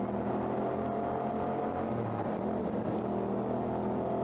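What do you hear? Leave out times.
Hobby stock dirt-track race car's engine heard from inside the cockpit, running hard at speed.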